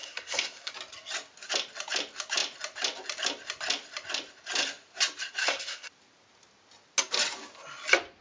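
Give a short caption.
Hand wire brush and scraper working rust, paint and body filler off the steel of a Series 1 Land Rover front grille panel, in rapid back-and-forth rasping strokes.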